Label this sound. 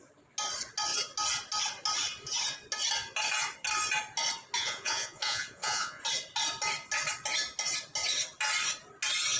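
spoon and pan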